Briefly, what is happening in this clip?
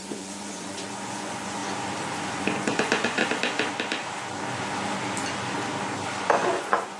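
A small utensil scraping and clicking against a ceramic plate as chopped frozen herbs are pushed off into a glass jar.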